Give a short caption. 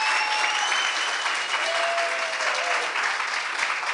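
Audience applauding, with a few voices whooping and calling out over the clapping.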